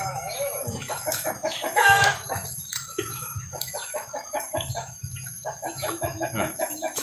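Chickens clucking over and over, with one longer drawn-out call about one and a half seconds in.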